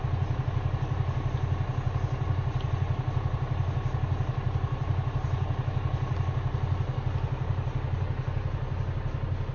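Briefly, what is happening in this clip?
Mercedes-Benz Antos truck's six-cylinder diesel engine idling steadily in neutral, heard from inside the cab.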